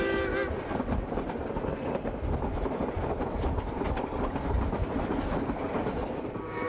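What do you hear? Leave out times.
Steam whistle of the train's K-28 locomotive 473, heard from the caboose at the rear.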